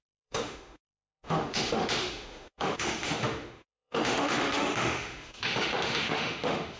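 Hands slapping on a wooden floor: a series of sharp smacks, each fading quickly. They come about a second apart at first and crowd closer together from about three and a half seconds in.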